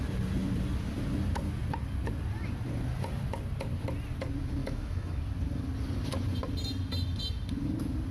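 Meat cleaver chopping roast meat on a chopping block: a run of sharp knocks, about two a second, then a few more after a pause, over a steady low rumble of street traffic.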